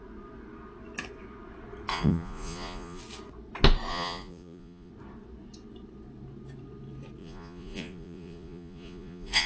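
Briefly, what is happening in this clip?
Clatter of making a salad: a plastic dressing bottle and a plastic jar are handled, set down and opened over a ceramic bowl on the counter, giving scattered knocks and clicks.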